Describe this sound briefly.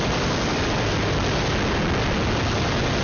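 Massively overdriven, clipped audio from a layered remix effect: a constant, very loud wall of harsh noise with no tune or words standing out.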